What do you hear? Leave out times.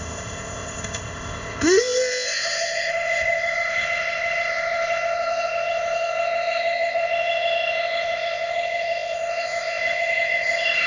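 Whelen WS-3000 outdoor warning siren: a brief rising-and-falling chirp.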